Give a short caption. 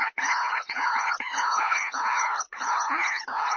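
White-breasted waterhen calling.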